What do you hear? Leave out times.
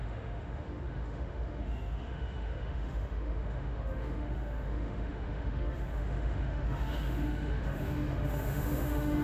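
Diesel-electric locomotive approaching along a station track, its engine rumbling and growing louder as it nears.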